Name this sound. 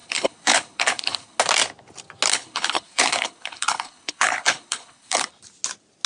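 makeup compacts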